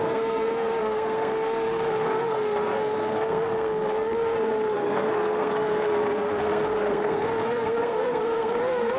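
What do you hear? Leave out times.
Loud, steady electric motor and propeller whine of an FPV model aircraft in flight, picked up by its onboard camera.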